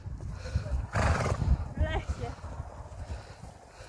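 Horse trotting under a rider on a gravelly arena surface, its hoof falls coming as dull thuds in a steady rhythm. A short rush of noise about a second in is the loudest moment, and a brief wavering call follows about two seconds in.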